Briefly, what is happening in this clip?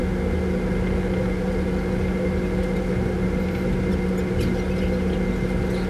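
Steady mechanical hum of room machinery, with several constant tones and a few faint clicks.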